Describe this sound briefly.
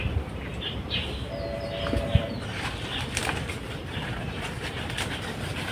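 Birds calling in the background.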